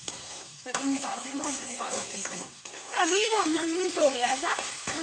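Chopped onion, capsicum and tomato sizzling in oil in a frying pan, stirred with a metal spoon that scrapes the pan. A voice talks over it, strongest in the second half.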